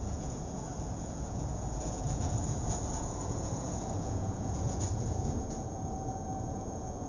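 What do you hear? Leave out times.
Busy city street traffic noise.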